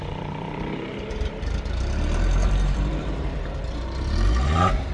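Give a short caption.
A vehicle engine running.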